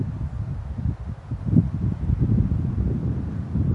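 Wind buffeting the microphone: an uneven low rumble that swells in gusts, loudest a little under two seconds in.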